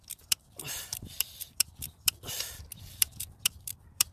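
Socket ratchet clicking in short irregular runs as it is worked back and forth on a seized glow plug.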